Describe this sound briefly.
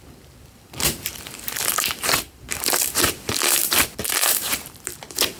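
Hands squishing, folding and stretching glossy slime, making rapid irregular sticky clicks and crackles, with a couple of short pauses.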